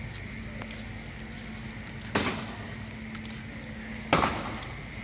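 Steady rain falling on flooded ground and standing water, under a faint steady hum, with two sudden loud bumps about two and four seconds in that die away quickly.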